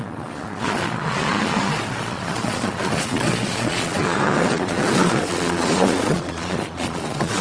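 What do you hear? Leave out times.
Snowblower engine running steadily while it clears snow.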